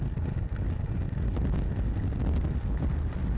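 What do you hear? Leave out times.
Loud, steady wind buffeting on the microphone of a camera mounted on a bicycle riding at speed on a paved road.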